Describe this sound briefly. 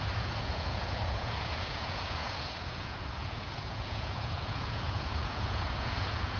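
RS-25 liquid-hydrogen/liquid-oxygen rocket engine firing on a test stand, a loud, steady roar that swells and eases slightly but never stops.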